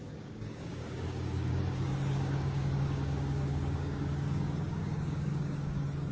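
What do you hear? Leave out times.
Motorboat engine running at speed, with water rushing past and wind on the microphone.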